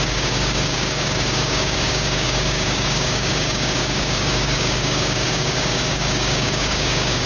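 Constant, unchanging hiss with a low steady electrical hum and a faint steady tone, and no other sound: the noise floor of a soundless old home-movie transfer.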